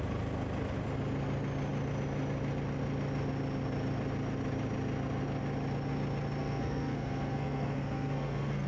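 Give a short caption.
Caterpillar 420 backhoe loader's diesel engine running steadily, heard from inside the cab while the backhoe boom and bucket are worked with the joystick controls.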